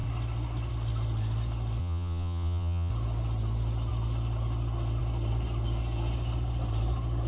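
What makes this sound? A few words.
heavy machinery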